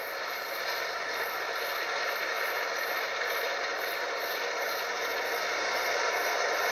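Moving train's running noise heard from on board, a steady, even noise that grows slowly louder.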